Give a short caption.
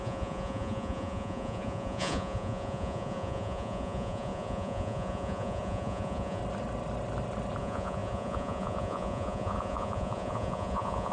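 Commercial espresso machine's pump running while two group heads pull shots into steel pitchers: a steady hum over a low even pulsing.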